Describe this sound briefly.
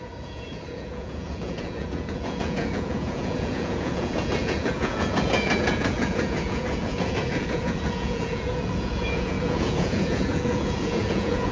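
Train rolling past on the Canadian National line, wheels rumbling and clattering steadily over the rails.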